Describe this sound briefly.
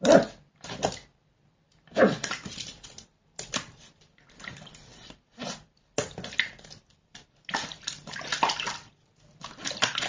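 Water splashing and slapping in a shallow plastic tub as a Schipperke puppy paws at it and bites it, in irregular bursts of sharp slaps and splashy stretches with short pauses between them.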